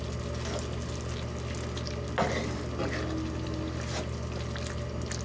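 Shredded chicken in tomato sauce simmering and sizzling in a cast-iron skillet as a wooden spoon stirs it, with one sharp knock about halfway through.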